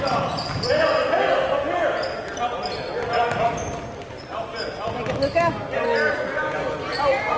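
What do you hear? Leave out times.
A basketball bouncing and being dribbled on a hardwood gym floor during a game, repeated knocks, mixed with shouts and chatter from players and spectators in a large gym.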